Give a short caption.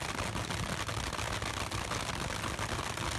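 Race car engine with open exhaust running loud and steady at close range, filling the recording.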